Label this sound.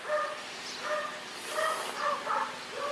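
puppy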